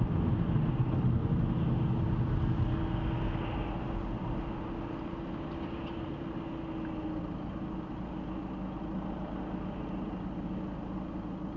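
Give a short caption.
Car engine and road noise heard from inside the cabin.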